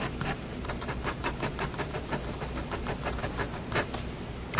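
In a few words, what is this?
pen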